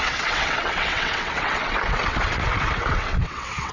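Bicycle tyres rolling over a dirt trail, a steady gritty hiss, with wind rumbling on the microphone. A single sharp knock about three and a half seconds in.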